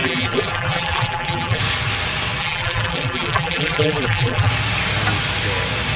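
Pork slices and Chinese yam sizzling steadily in an oiled frying pan as they are stirred and turned.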